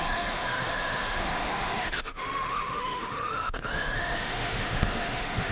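Whine of an electric RC buggy's motor and drivetrain while it drives on its own. The pitch sinks about two seconds in as the buggy slows, then rises again as it picks up speed. A single click comes near the end.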